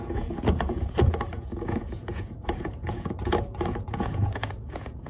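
Super-Takumar lens being screwed onto a Pentax Spotmatic's screw mount: faint, irregular small clicks and rubbing of metal threads and fingers on the lens barrel and camera body.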